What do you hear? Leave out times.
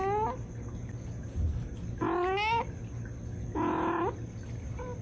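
A cat meowing over and over, about eight separate meows with rising-and-falling pitch.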